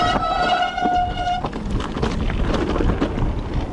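Mountain bike disc brake squealing: one steady high tone for about a second and a half that cuts off suddenly, over the rumble of tyres on the trail and wind on the microphone.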